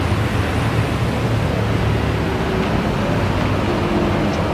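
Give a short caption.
Steady low rumble and hiss of outdoor background noise, much like distant road traffic, with no distinct handling sounds standing out.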